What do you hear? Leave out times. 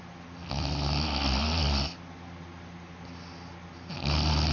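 An exhausted man sleeping on his back with his mouth open, snoring loudly.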